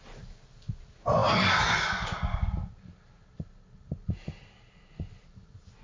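A man's heavy sigh: one long breathy exhale about one and a half seconds in, fading over a second or so, followed by a few faint ticks.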